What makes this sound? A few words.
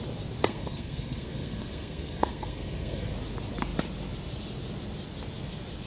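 cicada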